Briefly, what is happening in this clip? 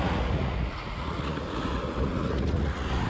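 Strong wind buffeting the microphone over the wash of surf on a beach, with the surf swelling up and fading a few times.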